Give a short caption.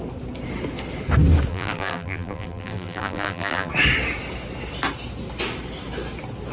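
Close-miked eating: chewing and mouth sounds, with a plastic fork clicking and scraping against a foam takeout container as food is cut.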